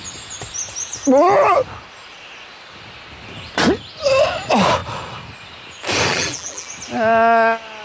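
A wounded man groaning in pain: a loud wavering cry, short cries, a breathy gasp, then a long held moan near the end. Birds chirp faintly in the background.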